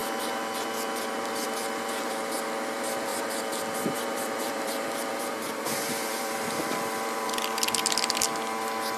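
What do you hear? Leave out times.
Aerosol spray paint can hissing in several bursts as black paint is sprayed onto a metal differential cover. A steady hum runs underneath.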